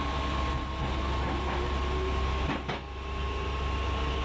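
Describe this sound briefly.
Inside a Yokohama Municipal Subway 1000 series car: a steady equipment hum over a low rumble, broken by a few sharp clunks.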